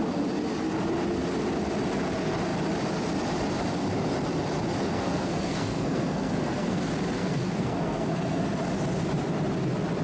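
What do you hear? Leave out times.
Keihan 8000 series limited express train pulling out of the station.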